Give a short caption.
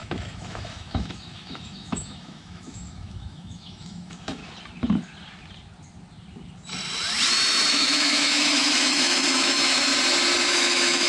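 Cordless drill driving a screw down through a wooden stair tread.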